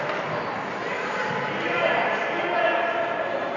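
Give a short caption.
Ice hockey play heard from the stands: sharp knocks of sticks and puck against the boards and glass.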